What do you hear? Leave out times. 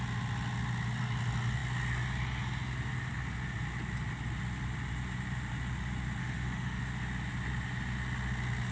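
A Komatsu crawler excavator's diesel engine running steadily as it travels and swings to load soil into a dump truck, along with an Isuzu dump truck's engine idling. The low engine note swells slightly a few times.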